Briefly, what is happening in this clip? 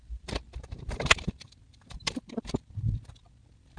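Paperback book being handled and its pages turned.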